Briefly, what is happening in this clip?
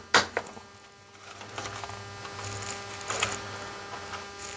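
Plastic heat-shrink tubing assortment box and tubing being handled.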